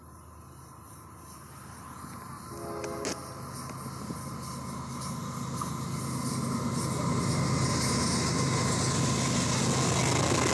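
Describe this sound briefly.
A long freight train of autorack cars rolling past.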